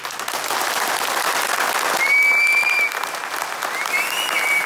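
Audience applauding, breaking out suddenly and continuing steadily, with two shrill whistles from the crowd partway through.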